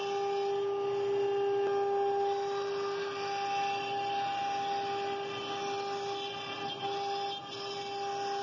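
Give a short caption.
CNC router spindle running with a steady high whine as its bit cuts through a plywood sheet, over the continuous noise of the vacuum hold-down pump.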